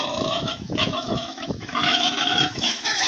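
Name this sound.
pig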